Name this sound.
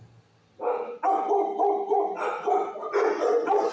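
dog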